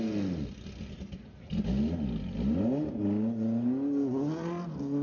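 Vintage Datsun roadster race car's engine revving: the revs fall away in the first half second, then it is blipped up and down and held at raised, wavering revs as the car moves.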